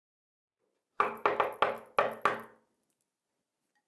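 Knocking on a door: six quick knocks in an uneven rhythm, starting about a second in and lasting about a second and a half, each dying away with a short ring.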